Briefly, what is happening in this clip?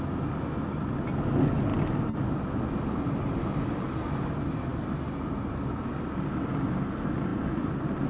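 Road noise of a moving vehicle.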